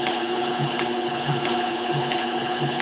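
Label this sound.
sewing machine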